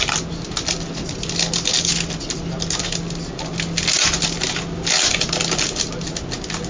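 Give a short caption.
Foil wrapper of a trading-card pack crinkling and tearing as it is opened by hand.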